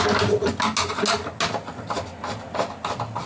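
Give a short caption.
Irregular clicks, knocks and scrapes of a 3D-printed plastic dust-extraction part being fitted and screwed onto a mitre saw with a hand screwdriver.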